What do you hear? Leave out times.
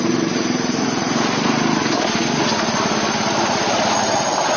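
Outdoor ambience: a steady high-pitched insect trill.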